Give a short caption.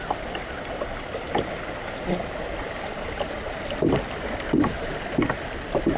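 River water lapping and slapping against the hull of an Ascend FS10 sit-on-top kayak as it drifts on the current.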